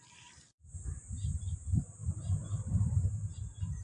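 A steady, high-pitched insect drone over a low, uneven rumble, with a few faint chirps; the sound drops out completely for a moment a little under a second in.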